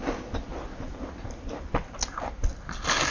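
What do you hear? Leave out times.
Close-miked eating of flaky mini puff pastries: several loud crunchy bites through the layers, with crackly chewing in between.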